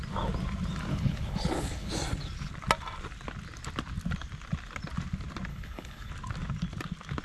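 Irregular light clicks and knocks, with a sharp one about two and a half seconds in, over a steady low rumble.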